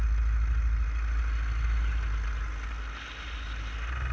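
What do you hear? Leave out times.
Paramotor engine and propeller running steadily in flight.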